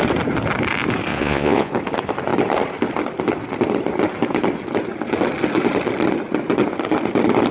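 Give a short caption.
Aerial fireworks display.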